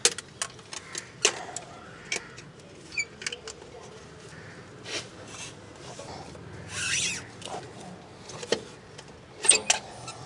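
Scattered sharp clicks and knocks of a tool on metal, with a short scraping hiss about seven seconds in, as an oil filter wrench is fitted to the oil filter of a Toyota Qualis diesel engine and worked loose.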